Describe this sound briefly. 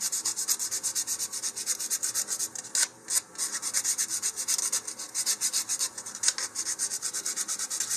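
150-grit sandpaper rubbed by hand along the leading edge of a paper-covered balsa fin, rounding it off.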